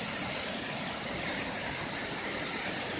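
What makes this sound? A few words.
ocean waves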